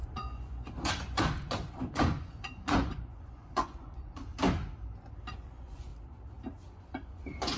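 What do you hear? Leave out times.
Irregular knocks, clunks and rattles of fittings being handled inside a W-class tram, over a low steady rumble.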